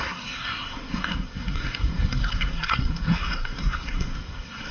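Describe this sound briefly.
Water sloshing and lapping close to the microphone at the water's surface, with scattered small clicks and a few sharper knocks.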